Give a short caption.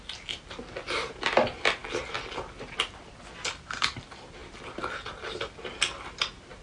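Chewing and biting of braised pork ribs held to the mouth: a steady run of short, sharp mouth clicks and pops.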